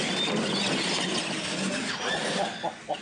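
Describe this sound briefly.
Electric motors of radio-controlled monster trucks whining as they race, the pitch rising and falling with the throttle.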